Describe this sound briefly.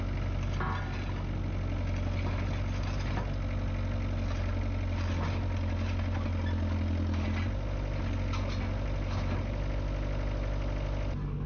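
Compact tracked excavator's engine running under load while the machine climbs steel loading ramps, with scattered clanks and knocks from the tracks and undercarriage.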